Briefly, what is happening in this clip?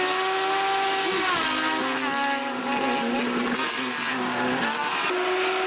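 Sport motorcycle engines revving hard at speed as the bikes ride past, the pitch climbing through each gear and dropping sharply at the shifts several times.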